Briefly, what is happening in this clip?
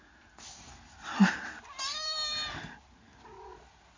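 A domestic cat meowing.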